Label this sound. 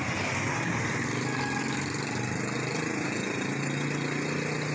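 motorcycle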